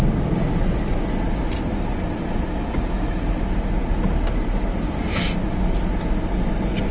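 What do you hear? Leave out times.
Car engine and road noise heard from inside the cabin while driving slowly, a steady low rumble.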